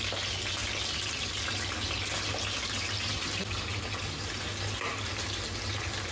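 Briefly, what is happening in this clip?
Cauliflower florets frying in hot oil in a kadhai: a steady sizzle and crackle over a low hum.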